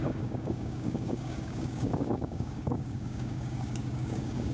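Motorboat engine running with a steady hum, with wind buffeting the microphone and a few knocks in the first half.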